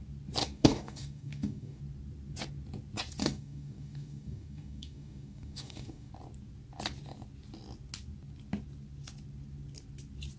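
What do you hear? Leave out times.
Butter slime (light air-dry clay) being stretched, pulled apart and squeezed by hand, giving faint, irregular sticky clicks and crackles over a low steady hum.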